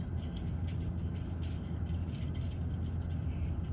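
Steady low rumble of a moving vehicle heard from inside the cabin: engine and tyre noise on the road.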